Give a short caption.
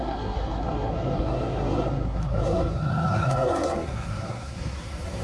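Norfolk Southern diesel locomotive's horn sounding a long blast, a brief break.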